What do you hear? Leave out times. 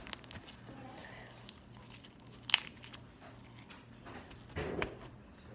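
Slime mixed with foam beads being squeezed and kneaded by hand: scattered small clicks and crackles.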